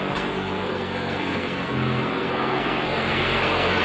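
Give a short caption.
A motor engine humming at a steady pitch, gradually getting louder, with a light rustle of leaves and undergrowth brushed by someone moving through the plants.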